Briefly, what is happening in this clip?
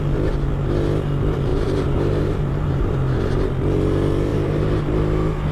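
70cc pit bike engine running under throttle while riding, its pitch rising and dropping back several times as the throttle is opened and eased off.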